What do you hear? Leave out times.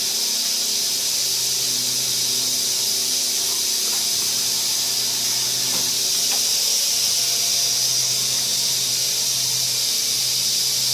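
Friulmac machine's motors running in automatic cycle.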